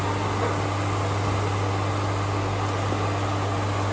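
Steady electrical hum and cooling-fan whir of an induction cooktop heating a pan of frying oil, with a faint even hiss.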